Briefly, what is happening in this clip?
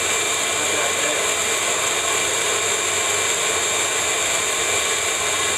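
Ridgid shop vacuum running steadily, a constant rush of air with a steady whine over it.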